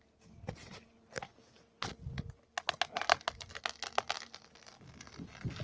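Hinge wood of a felled tree cracking and splintering as the tree starts to tip over its felling wedge: a few sharp cracks, then about two seconds of dense crackling.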